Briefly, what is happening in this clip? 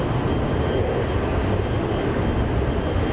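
Airbus A321-211's CFM56-5B turbofan engines at takeoff thrust as the jet lifts off and climbs away.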